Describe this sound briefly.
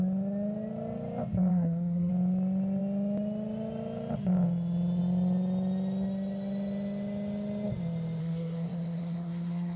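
BMW E92 M3's 4.0-litre V8 through a Dinan X-pipe and Eisenmann Race exhaust, running on a chassis dyno. The engine note steps down in pitch several times as it shifts up through the gears.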